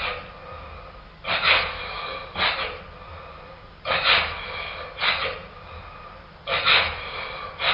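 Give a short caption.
Cotswold Heritage Cyclops hypocycloidal model steam engine running slowly.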